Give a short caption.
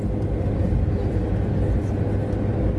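In-cabin drone of a car cruising at highway speed on a concrete toll road: steady engine hum and tyre noise.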